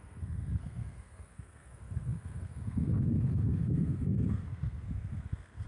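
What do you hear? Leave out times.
Wind buffeting a phone's microphone outdoors.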